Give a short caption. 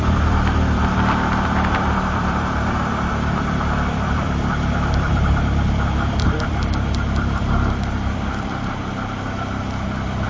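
A moving vehicle's engine and tyre noise heard from inside the cabin: a steady low rumble that holds at an even level.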